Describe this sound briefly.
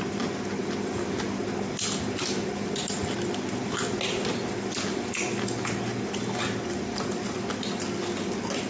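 Close-up eating sounds: a man sucking his fingers and chewing fried chicken fingers with his mouth closed.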